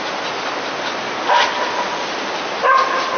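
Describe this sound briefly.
Shiba Inu dogs barking in short, high yips.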